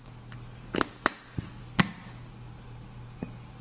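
A handful of sharp clicks and taps, spaced irregularly over the first two seconds with a lighter one later, from a honey bottle being handled and opened over the pan, over a steady low hum.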